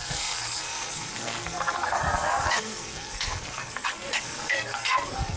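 Meat sizzling in a large metal wok over a wood fire, with the sizzle surging briefly about two seconds in. A metal spatula then scrapes and clanks against the wok about six times while stirring.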